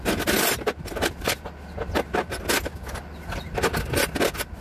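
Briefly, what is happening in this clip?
Loose metal tools or parts clinking and clattering as they are handled.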